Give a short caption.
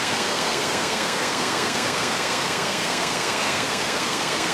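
Whitewater rapids rushing over and around large boulders: a loud, steady wash of water noise that does not change.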